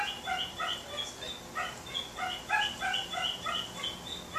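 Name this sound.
cockatiel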